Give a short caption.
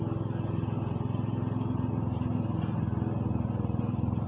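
A small engine running steadily at an even pitch.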